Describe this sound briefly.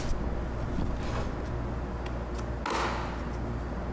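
Drywall knife spreading all-purpose joint compound over screw heads on drywall and scraping it off, in soft scraping strokes.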